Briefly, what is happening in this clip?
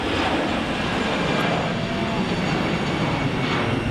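Twin jet engines of an Airbus A320-family airliner at takeoff thrust.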